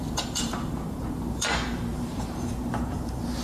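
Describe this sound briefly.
A handful of light metal clinks and knocks as a roof rack side rail is handled and set against its mounting tabs on the vehicle's roof.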